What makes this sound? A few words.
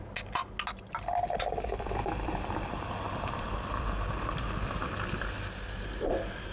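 soda pouring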